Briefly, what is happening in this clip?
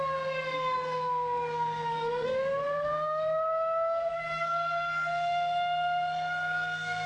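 Federal Signal 2001-SRN rotating electromechanical warning siren sounding the attack signal.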